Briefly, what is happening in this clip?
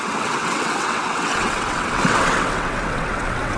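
Sea waves washing and surging.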